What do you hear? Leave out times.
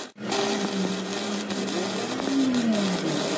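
Stick-welding arc crackling and hissing as an electrode runs a bead along a steel sheet seam.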